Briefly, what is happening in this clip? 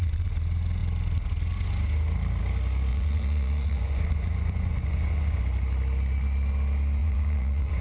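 A motorcycle riding along, recorded from a camera on the rider or the bike: a steady engine drone mixed with heavy wind rumble on the microphone.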